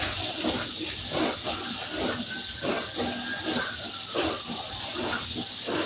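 Bacon, onion and bell pepper sizzling in a frying pan: a steady high hiss, with a knock near the end.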